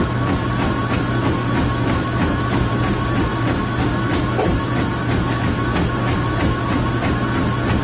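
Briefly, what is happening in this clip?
Treadmill running at speed: a steady motor hum and whine.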